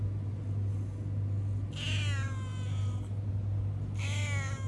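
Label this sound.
cat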